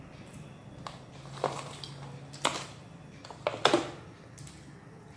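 Close-up eating sounds: chewing and fingers working food, with a few sharp clicks and knocks of ceramic plates being handled. The loudest is a pair of clinks a little after three and a half seconds in, as a side plate is lifted.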